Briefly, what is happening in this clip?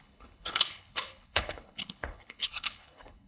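Irregular clicks and clacks of a kit-built front-panel assembly, a circuit board fixed behind an acrylic panel with rows of toggle switches, being handled and turned over. The sharp clicks are scattered through the whole span, several at a time in bunches, with a few near-quiet gaps.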